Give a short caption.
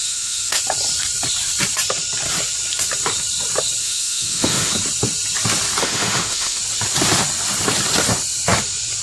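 Forest insects buzzing steadily at a high pitch, with irregular sharp snaps and crackles throughout.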